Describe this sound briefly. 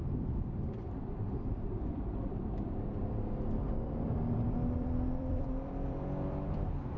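BMW M240i's turbocharged 3.0-litre straight-six, running a Stage 1 tune with a catless downpipe, heard from inside the cabin on a hard track lap.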